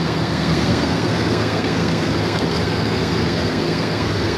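Pickup truck engine idling steadily, heard close to the open engine bay, with a constant low hum.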